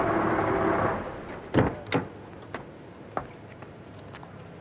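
Car door being opened: two sharp clunks of the latch and door in quick succession, followed by a few lighter clicks. A steady background sound stops about a second in.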